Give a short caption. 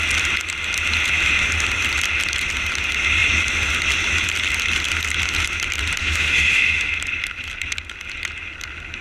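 Motorcycle riding on a rain-soaked road.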